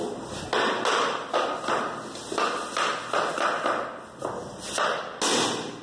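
Wooden floor planks being knocked together with a wooden tapping block to close the joints: about a dozen sharp knocks at an uneven pace, each with a short ring. The sound cuts off suddenly near the end.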